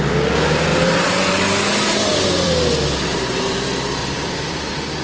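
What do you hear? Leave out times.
A minibus and a pickup truck driving past.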